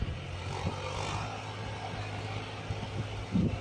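Mahindra tractor's diesel engine running steadily under load while it hauls a loaded trolley. A few dull low thumps come near the end.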